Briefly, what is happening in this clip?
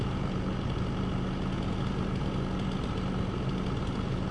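An engine running steadily.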